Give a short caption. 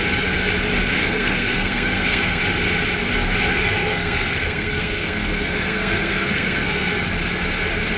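Snowmobile engine and track on the move.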